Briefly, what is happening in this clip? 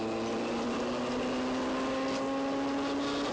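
Engine of a vehicle heard from inside while it drives.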